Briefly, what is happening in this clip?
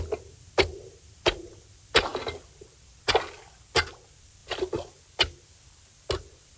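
Ice chisel striking and chipping through pond ice to open a fishing hole.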